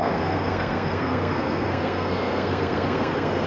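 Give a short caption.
Steady background hum and hiss of an airport terminal hall.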